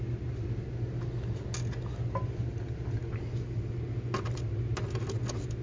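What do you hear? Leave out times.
Small metal clicks and taps from a screwdriver and screws on a laptop's metal chassis plate, scattered irregularly over a steady low hum.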